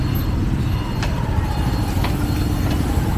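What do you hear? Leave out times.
Steady low rumble of a motor vehicle's engine running.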